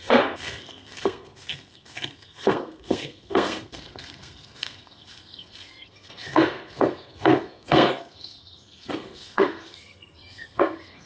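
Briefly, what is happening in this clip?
Kitchen knife chopping cabbage and onion on wooden cutting boards.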